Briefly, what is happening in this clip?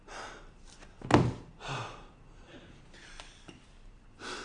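A fight on the floor.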